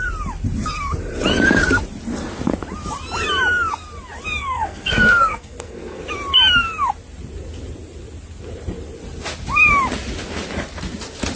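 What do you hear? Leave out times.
Kittens mewing: many short, high-pitched mews that rise and fall, coming in quick runs of several with pauses between. Light knocks and scuffs come in between the mews.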